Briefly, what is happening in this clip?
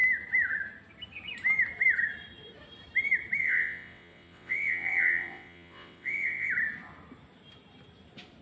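A bird calling.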